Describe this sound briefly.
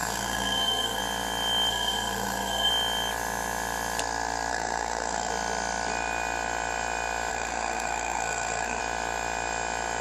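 Homemade gantry pick-and-place machine running.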